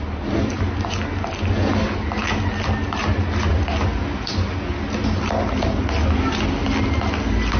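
A spoon stirring thick gram-flour batter in a glass bowl, with irregular light clicks of the spoon against the glass over a soft wet churning.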